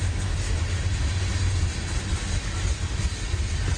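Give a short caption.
Open-top coal hopper cars of a freight train rolling past: a steady low rumble with occasional clicks from the wheels on the rails.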